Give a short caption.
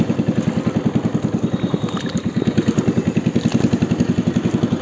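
Small engine running steadily with a fast, even chugging that swells and eases a little over time.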